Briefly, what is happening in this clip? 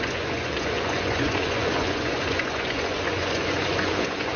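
Heavy rain falling steadily: a dense, even hiss that dips briefly in level a few times.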